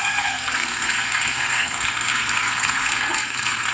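Indistinct voices under a steady hiss: talk-show audio played through a speaker and re-recorded, so it sounds thin and muffled.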